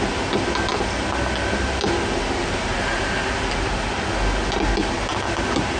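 Irregular sharp clicks and taps, about nine in all, the loudest a little over one and a half seconds in and several close together near the end.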